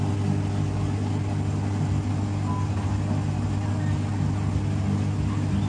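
Mademsa 9.5 kg top-loading washing machine at the end of its spin cycle: a steady low motor hum as the drum slows toward a stop.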